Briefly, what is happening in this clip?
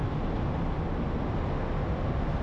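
Car driving along a paved road: a steady, deep rumble of tyre and road noise mixed with wind.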